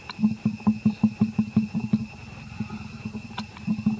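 Baby macaque suckling at its mother's nipple: rapid runs of soft, low sucking pulses, about six a second, pausing briefly in the middle and starting again, with a few small clicks of the mouth.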